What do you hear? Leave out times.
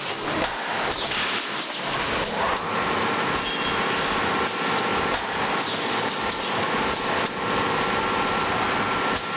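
Steel wire ring forming and welding machine running loudly, with repeated clanks and knocks over a steady mechanical noise.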